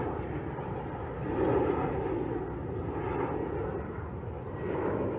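Steady rushing drone of an airliner in flight, as heard from inside the cabin, swelling slightly about one and a half seconds in.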